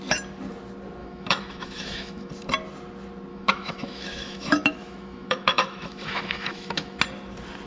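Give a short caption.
Scattered metallic clinks and clanks of a large steel wrench being set on and worked against a torch-heated hydraulic line fitting on an Oliver 1855 tractor's rear end, to break it loose.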